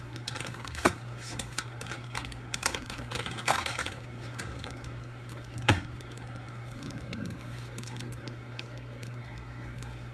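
Butter melting in a hot nonstick skillet, crackling with many small pops and spits over a steady low hum. Two sharper pops stand out, one about a second in and a louder one a little past halfway.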